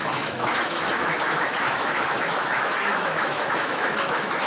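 A group of people clapping, steady applause that eases off near the end.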